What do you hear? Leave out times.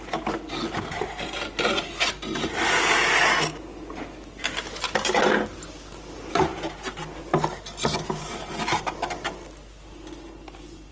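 Cardboard box being handled and opened, with rubbing and scraping of cardboard and a scatter of small knocks.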